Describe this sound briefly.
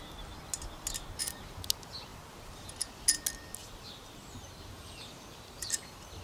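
Small metal ARP washers clicking and clinking lightly as they are dropped one by one over the studs of an aluminium cylinder head. Birds chirp in the background.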